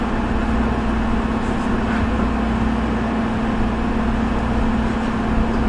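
Steady mechanical hum of a machine running in the room, with one held low tone over an even drone.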